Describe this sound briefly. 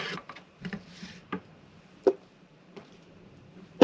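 Hand food preparation in a small kitchen.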